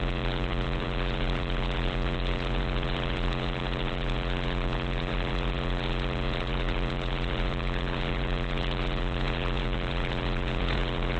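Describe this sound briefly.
Electric motor and rotors of an HK-500GT radio-controlled helicopter running at a steady speed, picked up by a camera mounted on the airframe: a constant whine made of many even tones over a rushing noise.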